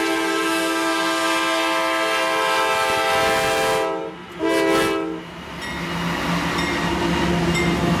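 Kansas City Southern GE ES44AC diesel locomotive's multi-chime air horn sounding a loud, steady chord, with a brief break about four and a half seconds in and one short last blast that ends about a second later. Then the passing locomotives' engines and wheels rumble by close at hand.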